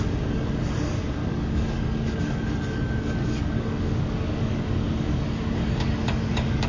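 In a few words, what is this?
make-up air unit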